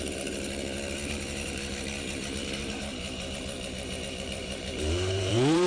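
Chainsaw cutting into a large tree trunk, running at a steady pitch for most of the time. Near the end it revs up sharply, with several quick rises and falls in engine pitch as the throttle is worked.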